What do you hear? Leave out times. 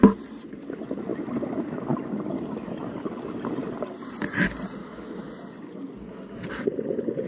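Scuba regulator breathing heard underwater.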